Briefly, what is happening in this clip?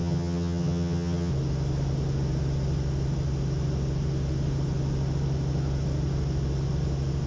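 Helicopter in flight: a loud, steady drone of engine and rotor, with a strong low hum that holds one pitch throughout.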